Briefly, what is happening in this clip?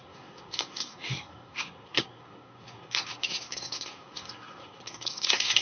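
Handling of a cardboard trading-card box, with a few sharp clicks and taps.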